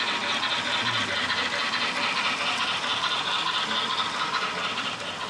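H0 model train, a steam locomotive pulling passenger coaches, running on the track: a steady rattling hiss that eases slightly near the end.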